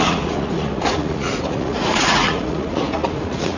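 Corrugated cardboard box being handled and opened: a light knock, then soft scrapes and rustles as its flaps are pulled open, the loudest about two seconds in.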